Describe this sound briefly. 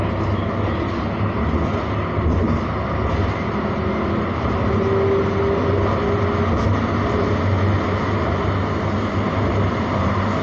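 Edinburgh tram, a CAF Urbos 3, running at speed, heard from inside the passenger car: a steady rumble of wheels on rail and running noise. A humming tone rises out of it briefly a few times.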